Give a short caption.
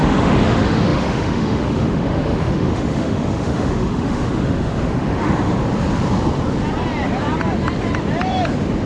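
Rough monsoon-season sea surf breaking and washing up a sandy beach at close range, with wind buffeting the microphone.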